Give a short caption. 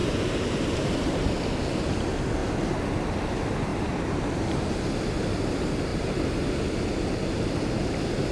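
Steady rush of water pouring over a river spillway.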